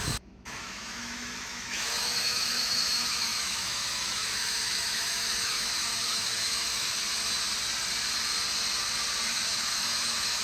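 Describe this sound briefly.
E88 toy quadcopter's four small electric motors and propellers whirring steadily as it hovers, a high buzzing hiss over a low hum.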